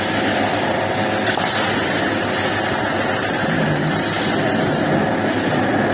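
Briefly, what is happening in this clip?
Metalwork on an air-conditioning unit's sheet-metal housing.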